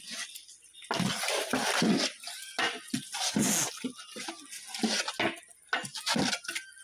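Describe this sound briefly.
Long-handled metal ladle scraping and knocking against the sides of a large metal pot while stirring a thick masala, in irregular strokes.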